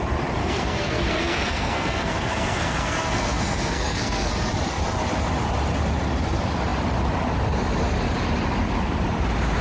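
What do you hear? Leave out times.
City street traffic noise: a steady rumble of cars and other vehicles passing along the road.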